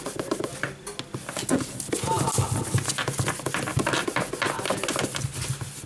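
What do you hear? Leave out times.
Paper tissue rubbing over the glass of a smartphone's new display: continuous rustling and rubbing with many small clicks and taps.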